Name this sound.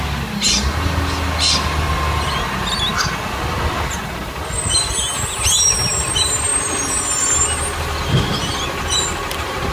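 bird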